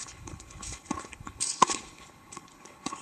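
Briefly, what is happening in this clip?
A tennis rally on a hard court.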